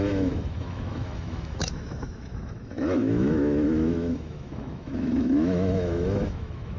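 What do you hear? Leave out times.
Dirt bike engine revving up and easing off again and again, its pitch climbing in quick sweeps and dropping as the throttle opens and closes while riding.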